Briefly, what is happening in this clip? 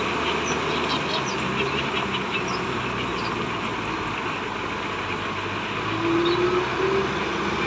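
Kubota M6040SU tractor's diesel engine running steadily while its rotavator churns through flooded mud.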